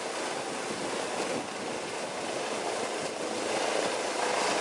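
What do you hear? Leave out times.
Eurocopter EC135 air-ambulance helicopter flying overhead and climbing away, its twin turbines and rotor blades making a steady, fluttering noise throughout.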